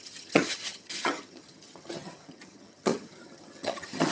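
Items being handled in an open cardboard box: about five light knocks and taps, then rustling of cardboard and packaging near the end.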